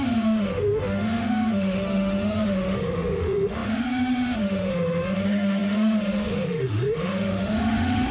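FPV drone's motors and propellers whining, the pitch rising and falling with the throttle, with a deep dip about seven seconds in. Wind rumbles on the microphone underneath.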